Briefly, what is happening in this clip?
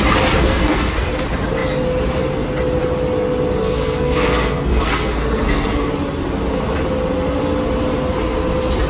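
Cabin noise inside a moving New Flyer DE60LFR articulated hybrid bus: a steady low rumble and road noise from its Cummins ISL diesel and Allison EP50 hybrid drive.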